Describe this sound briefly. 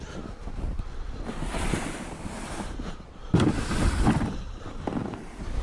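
Footsteps crunching through snow while a plastic ice-fishing sled is dragged over the snow, making an uneven scraping hiss.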